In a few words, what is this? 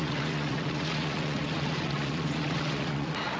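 boat engine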